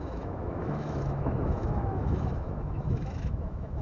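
Radio-controlled rock crawler's electric motor and shaft drivetrain whirring in about four short bursts of throttle as it climbs a boulder, over a steady low rumble.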